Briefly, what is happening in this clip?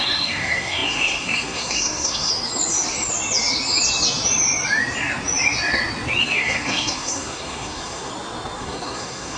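A chorus of several songbirds singing and chirping, with many quick, high, overlapping notes, over a steady background hiss.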